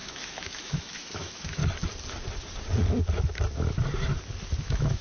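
Hurricane wind gusting against the microphone in a heavy, irregular rumble that swells and drops, over the steady hiss of falling rain.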